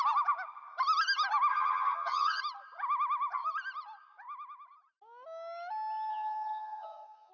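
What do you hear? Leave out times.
Animal calls.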